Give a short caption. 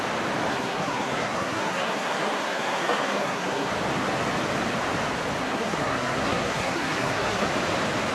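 Loud, steady rush of a waterfall, Vernal Fall on the Merced River.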